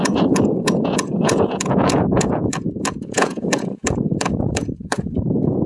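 Hammer striking fence staples into a wooden fence post to fasten woven wire fencing: quick, even taps about four a second, with a short break about three and a half seconds in, ending about a second before the close.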